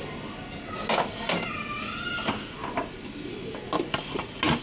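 A few sharp clinks and knocks of dishes and plates being handled on a kitchen counter, the loudest about a second in and again near the end. A faint high, gliding voice-like sound comes between them.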